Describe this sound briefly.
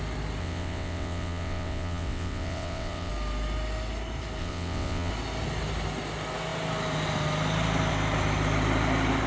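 Case 446 garden tractor's engine running steadily under load, with the rush of its front-mounted snowblower throwing snow; the rushing swells and eases over the stretch.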